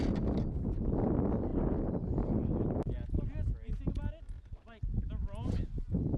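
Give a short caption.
Steady wind noise on the microphone over choppy water around a small fishing boat.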